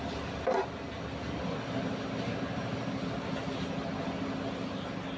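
A metal pot lid set down on a frying pan with a single clank about half a second in, over a steady background hum that fades to silence near the end.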